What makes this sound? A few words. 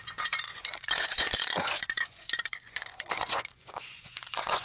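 scraping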